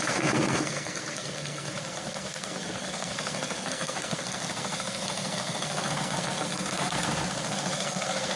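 Japanese-made Dressmaker sewing machine running steadily under its electric motor, a quiet fast whir with fine rapid ticking and a brief louder swell about half a second in. Little more than the motor is heard. The machine is being run in to work out the last of the rust after being freed and lubricated.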